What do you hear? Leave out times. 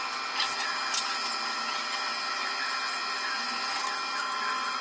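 Electric potter's wheel running with a steady whine, with a few light clicks.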